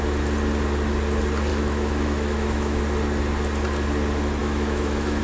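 Steady electrical hum: a low drone with several steady higher tones over a hiss, with a few faint high ticks.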